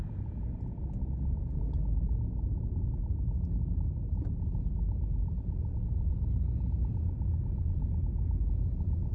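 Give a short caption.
Car driving slowly on town streets, heard from inside the cabin.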